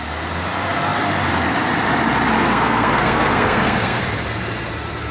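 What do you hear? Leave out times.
A road vehicle passing on the street.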